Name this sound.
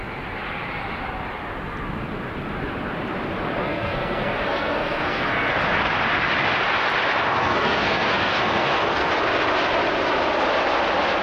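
jet airliner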